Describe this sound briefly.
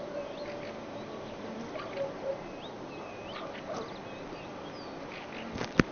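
Insect buzzing near the microphone, a faint wavering drone, with small birds chirping.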